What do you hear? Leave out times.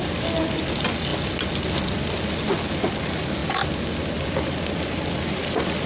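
Food sizzling on a barbecue grill: a steady hiss with scattered sharp pops and crackles.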